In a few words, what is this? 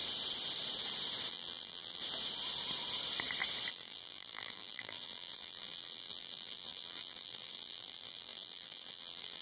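insects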